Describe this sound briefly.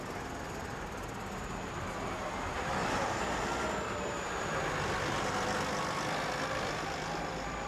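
Diesel engines of large farm tractors driving past one after another, the sound swelling as each comes close.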